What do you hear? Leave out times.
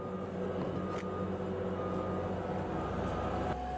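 A John Deere combine harvester's engine running and working, with its pitch rising and falling as the revs change.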